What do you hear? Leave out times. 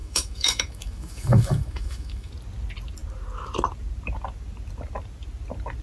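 A person chewing instant noodles, faint and close-miked: soft, wet mouth clicks and smacks scattered throughout, with a few louder smacks along the way.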